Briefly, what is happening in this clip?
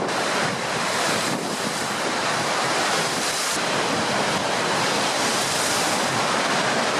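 Storm wind gusting hard over a lake, with whitecapped waves slapping and breaking against the shore and embankment, and heavy wind buffeting on the microphone. The rush swells and eases with the gusts.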